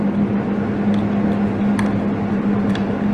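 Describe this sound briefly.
Scattered small metal clicks and clinks as spacers, washers and a crankshaft position sensor are handled and screwed onto an aluminium bracket.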